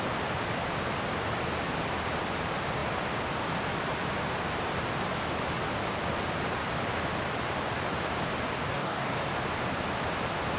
Devils Den State Park - Night Time Campground Sounds
Night time sounds of Campground E at Devils Den State Park. It is mostly quiet with the exception of Lee Creek running in the background.
Arkansas, United States, 15 April 2022